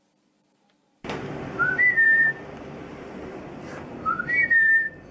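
A person whistling twice, each time a short rising note that jumps up to a longer held note, over a steady low room background.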